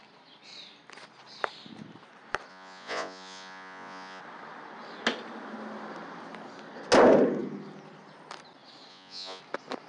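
Handling noise from a phone camera being swung about: scattered clicks and knocks over a steady outdoor hiss, with one loud thump about seven seconds in.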